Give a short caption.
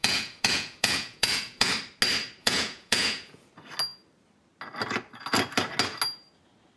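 Hammer striking a hex-shaft bearing punch set in a steel gear to drive its needle roller bearing, metal on metal with a short ring on each blow. A few light taps come first.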